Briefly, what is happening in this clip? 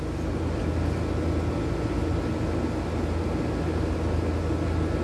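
Air-conditioner condenser fan motor running steadily, while the stalled compressor fails to start.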